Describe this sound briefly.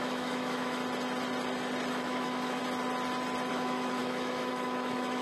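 Elu 176 DAH combination woodworking machine running with a steady hum, planing a board in two passes.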